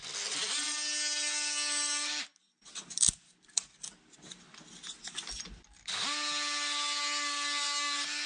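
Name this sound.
multi-tool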